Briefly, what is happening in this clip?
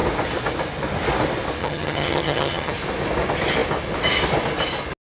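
Coal train hopper wagons rolling past on the adjacent track.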